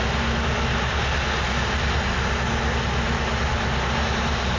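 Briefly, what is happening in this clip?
Steady drone of a river cruise ship's engines under way, with a constant rush of wind and water.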